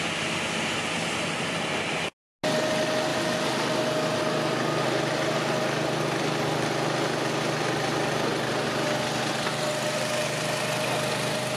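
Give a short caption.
Processing machinery runs steadily: a belt conveyor and press driven by motors, with a constant hum and a steady high whine.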